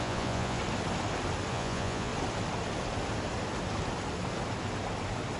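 Steady rushing noise, even and unbroken, with no distinct sounds standing out.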